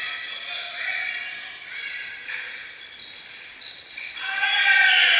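Rubber-soled sports shoes squeaking on a sports hall floor as volleyball players move during a rally, with a few sharp knocks around the middle and a longer, louder squeal near the end.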